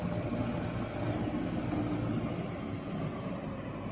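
Diesel engine of a JCB 3DX backhoe loader running steadily under load as it drives with a loaded front bucket.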